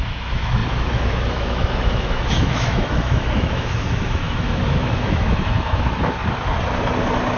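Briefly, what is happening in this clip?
Semi truck's diesel engine running steadily at idle, with no throttle, as the truck backs up in reverse. A couple of brief clicks sound over it.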